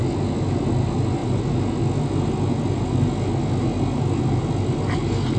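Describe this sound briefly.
Small ultrasonic cleaner running: a steady low hum and rumble, with a few faint ticks scattered through.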